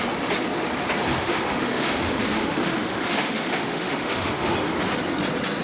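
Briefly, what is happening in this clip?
Locomotive-hauled passenger train passing close by.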